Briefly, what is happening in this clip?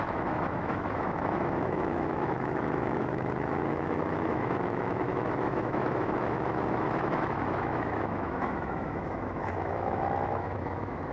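Sport motorcycle's engine running at road speed under a steady rush of wind on the on-bike camera's microphone.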